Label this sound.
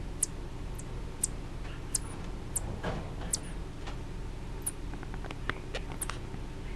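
marmoset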